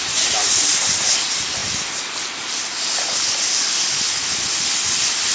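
Pork pieces sizzling on a hot flat stone heated by a wood fire: a steady hiss that thickens as more pieces are laid on.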